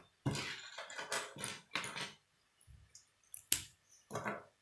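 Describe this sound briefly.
K'nex plastic parts clicking and clattering as they are snapped together by hand and picked from a pile, in irregular bursts with short pauses. Now and then a sharper knock as a piece is set down on the wooden table.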